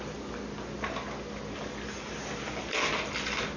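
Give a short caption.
Light scattered clicks and taps of a baby handling a plastic snack cup of puffs on a tile floor.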